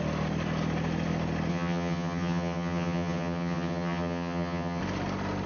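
Farm tractor engine running steadily as it tows a wagon of passengers, heard from the wagon behind it.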